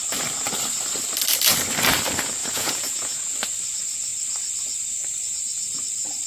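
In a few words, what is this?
insects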